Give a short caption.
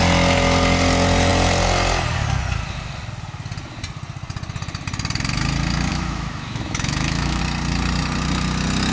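Motorboat engine running.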